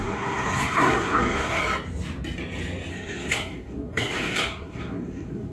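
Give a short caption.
A broad metal spatula scraping softened varnish and paint stripper sludge across a wooden table top, in three long strokes with a few sharp clicks between them.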